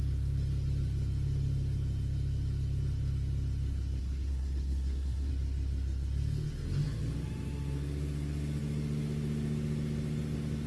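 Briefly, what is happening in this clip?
Dodge Ram's 8.0-litre Magnum V10 running just after a start, holding a steady fast idle.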